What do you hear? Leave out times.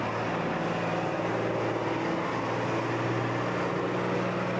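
Engines of slow-moving parade vehicles, a fire truck and a motorcycle trike, running with a steady low drone.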